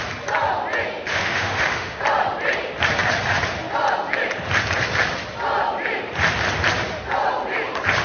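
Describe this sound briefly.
Hall crowd chanting "Conny! Conny!" in a steady rhythm, with low thuds keeping the beat.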